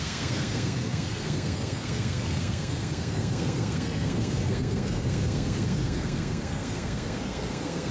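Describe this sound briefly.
Blue Origin New Shepard rocket's single BE-3 engine firing at ignition and liftoff: a steady, deep rushing noise of rocket exhaust.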